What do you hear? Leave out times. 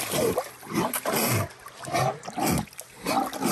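Indistinct voices of people talking in short, broken phrases.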